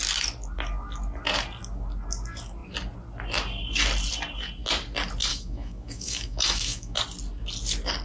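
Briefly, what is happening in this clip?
Close-up chewing and crunching of fried tilapia with rice eaten by hand: a steady run of short, sharp crunches and wet mouth clicks.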